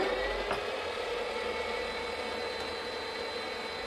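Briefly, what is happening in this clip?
Breville Barista Pro espresso machine's vibratory pump pushing water through the locked-in portafilter.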